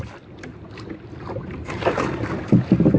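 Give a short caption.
A wooden paddle stroking water beside a small outrigger boat: splashing and sloshing.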